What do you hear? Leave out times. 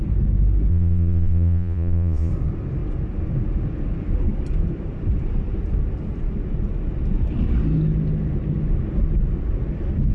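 Car driving on a paved road, heard from inside the cabin: a steady low rumble of engine and tyres. Several louder low thumps come through.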